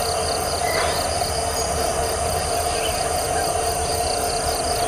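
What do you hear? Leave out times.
Insects chirping in a steady, rhythmic trill over a low, steady rumble from a pair of diesel locomotives moving slowly.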